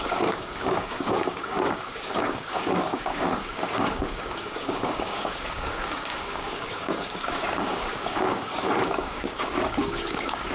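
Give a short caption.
Water running and splashing.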